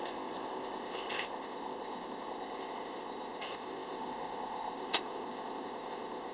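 A binturong chewing a banana: faint, wet smacking clicks scattered over a steady background noise, with one sharp click about five seconds in.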